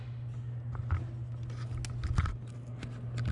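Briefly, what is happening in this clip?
Light metallic clicks and scrapes of a valve-lash adjusting tool and a feeler gauge working a rocker arm adjuster on a Honda K20A2 cylinder head while the valve clearance is set. The clicks are scattered.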